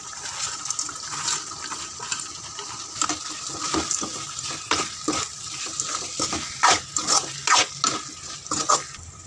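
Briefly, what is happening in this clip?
A metal ladle stirring and scraping a thick masala in a metal pan, with repeated sharp clicks and taps against the pan.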